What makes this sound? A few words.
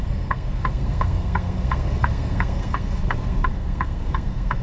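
turn signal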